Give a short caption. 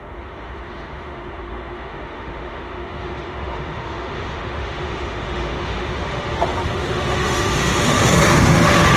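Freight train approaching and passing close by.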